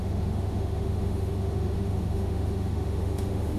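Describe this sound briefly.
Cabin sound of a moving SEPTA transit vehicle.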